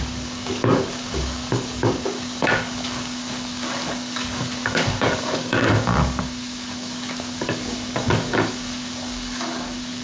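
Tissue paper crinkling and rustling, with scattered sharp taps and knocks on a plastic high chair tray, the loudest about five and a half seconds in, over a steady low hum.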